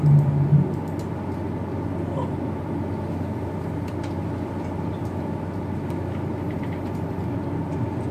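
Steady room hum with a few faint, scattered clicks from a computer mouse and keyboard being worked.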